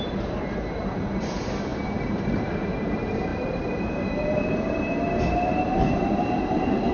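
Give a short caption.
Hong Kong double-decker electric tram running on its street rails, heard from on board.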